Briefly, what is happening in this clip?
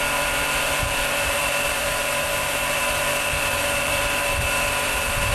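Pressure washer pump running steadily with a constant whine, its high-pressure water jet hissing onto wet pigs and concrete.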